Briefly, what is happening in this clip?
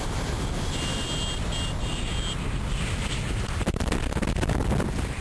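Jet blast from an airliner's engines at takeoff thrust.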